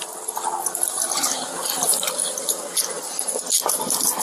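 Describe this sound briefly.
Rustling and knocking of a body-worn camera rubbing against an officer's uniform and gear as he moves in and crouches, with many scattered sharp clicks.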